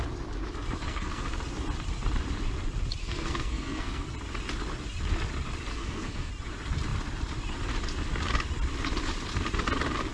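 Propain Tyee full-suspension mountain bike being ridden fast on a dirt trail: knobby tyres rolling and crunching over dirt and dry leaves, with small chain and frame rattles. Wind rushes over the camera's microphone, giving a constant uneven rumble.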